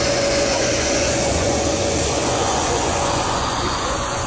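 Steam locomotive hissing steadily: a rushing noise with a faint whistling tone in it, easing slightly near the end.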